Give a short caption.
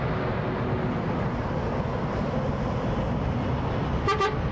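Articulated lorries driving round a roundabout, engine and tyre noise running steadily as one passes close.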